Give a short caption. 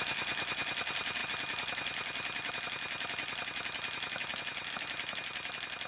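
Electric drill spinning an HPI Firestorm nitro RC car's glow engine over, a rapid mechanical chatter.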